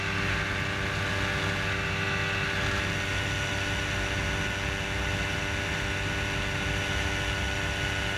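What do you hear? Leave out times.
Engine and propeller of a float-equipped ultralight trike (motorized hang glider) running at a steady cruise in flight, with rushing wind on the microphone.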